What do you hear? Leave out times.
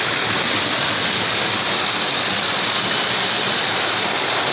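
Several model trains running at once on a layout: a steady, even mix of motor and wheel-on-rail noise with no break.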